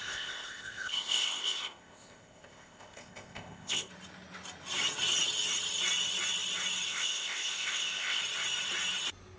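Lathe cutting tool machining a spinning cast tractor brake drum: a loud scraping cut with a high squeal. The cut stops about two seconds in, with a single click partway through the lull. It resumes about five seconds in with a steady rapid chatter and breaks off shortly before the end.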